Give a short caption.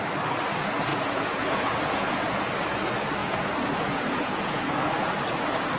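Forest ambience: a steady, high-pitched drone of insects over a constant hiss.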